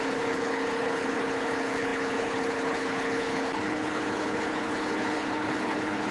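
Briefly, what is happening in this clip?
A boat's engine running steadily with a droning hum.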